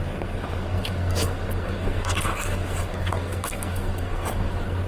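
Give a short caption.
Close-up eating sounds: a metal spoon clicking and scraping against a metal tin, with soft chewing of a creamy dessert. The clicks come irregularly, over a steady low hum.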